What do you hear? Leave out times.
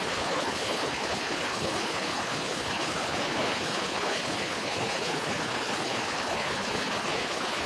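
Waterfall of about 20 metres in full spring flow, heavy water crashing down with a dense, steady rush.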